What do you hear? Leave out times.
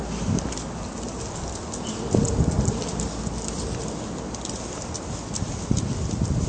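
Footsteps on pavement over a steady low hum.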